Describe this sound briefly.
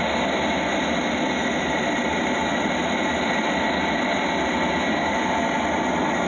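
Steady, loud engine noise and rushing air inside the cabin of a small high-wing plane in flight.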